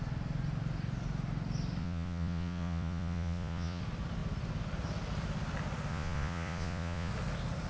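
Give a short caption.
Steady low rumble of a vehicle engine.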